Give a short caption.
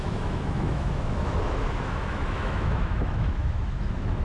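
Wind rumbling on a GoPro action camera's microphone while riding a bicycle.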